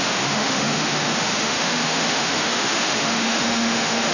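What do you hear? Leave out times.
Floodwater rushing and churning in a swollen river.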